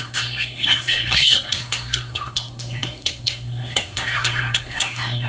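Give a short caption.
Pet budgerigars (parakeets) chattering and warbling without a break: a quick run of chirps and squawks with many sharp clicks mixed in.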